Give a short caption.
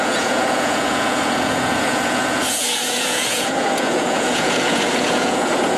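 Forestry harvester at work.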